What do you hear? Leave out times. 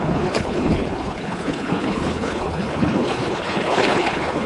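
Sea waves washing against a rocky shoreline, with wind buffeting the microphone in a steady rush.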